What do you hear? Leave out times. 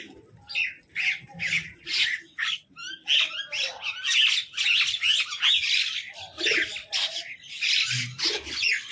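Parakeets calling, a rapid, nearly unbroken run of short high-pitched calls.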